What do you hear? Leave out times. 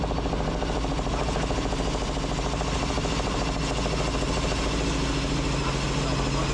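Helicopter engine and rotor running with a loud, steady drone.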